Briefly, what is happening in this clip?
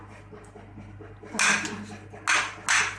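Knife chopping roasted eggplant flesh on a ceramic plate, the blade striking the plate in sharp clicks: a few light ones early.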